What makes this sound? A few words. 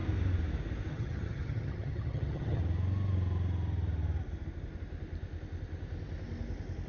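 motorcycle engine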